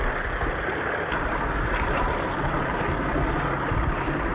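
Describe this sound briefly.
Water splashing and churning around the tyres of an Axial SCX10 III RC crawler wading through a shallow stream, over the whir of its electric motor and drivetrain. The sound swells and eases.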